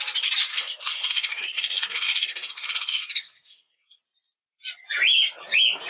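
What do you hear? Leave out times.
Budgerigars chirping in a small wire carrier cage.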